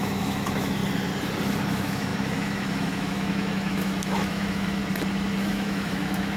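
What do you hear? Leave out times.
A steady mechanical hum, one low tone that holds unchanged, with a few faint clicks.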